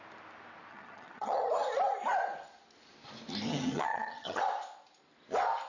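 A dog barking: several loud barks in irregular bursts, starting about one and a half seconds in.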